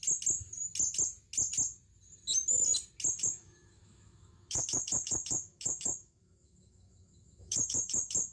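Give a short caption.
Male blue-crowned hanging parrot (serindit) calling: quick runs of sharp, high chirps in repeated bursts.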